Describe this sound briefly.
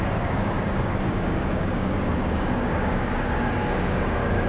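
Steady road and engine noise of highway traffic heard from a moving car, with a low rumble throughout. A vehicle horn sounds.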